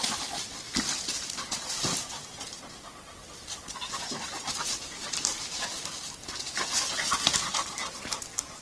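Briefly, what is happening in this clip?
A dog panting fast and hard during rough play, in quick breathy puffs with a couple of short lulls.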